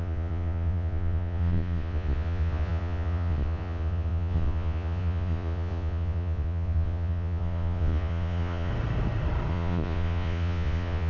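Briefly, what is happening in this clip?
Riding a Honda PCX 150 scooter, its small single-cylinder engine running under steady wind rumble on the microphone, with road noise.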